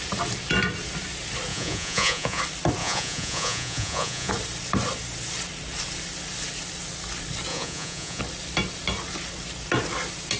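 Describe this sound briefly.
Red onions and garlic sautéing in butter and lemon juice in a nonstick skillet, with a steady sizzle.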